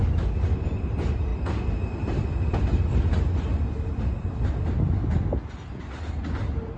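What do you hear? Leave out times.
A New York City subway train pulling out along an elevated steel track close by, with a heavy rumble and wheels clacking over the rail joints.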